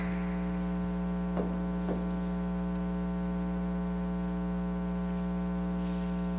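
Steady electrical mains hum with many even overtones, carried on the broadcast audio, and a couple of faint ticks about one and a half seconds in.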